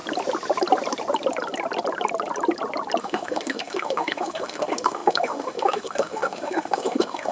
Forêt Domaniale de Mormal, France - Small stream under a thick layer of ice
The recorder is placed directly on the ice, water flows beneath it.
France métropolitaine, European Union, 12 February 2012, 15:08